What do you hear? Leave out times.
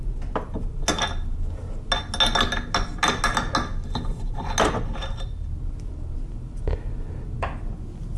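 Steel Allen key working the set screws in a KingSong KS18XL's pedal hinge: several bursts of small metallic clicks and clinks as the key turns and shifts in the screws, with quieter pauses between.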